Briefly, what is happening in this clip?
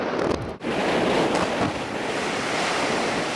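Wind buffeting the microphone.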